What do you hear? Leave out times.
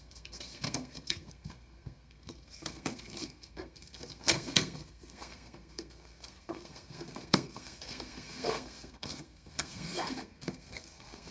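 Packing tape on a cardboard box being slit and torn and the cardboard flaps pulled open, with scattered sharp clicks and scrapes.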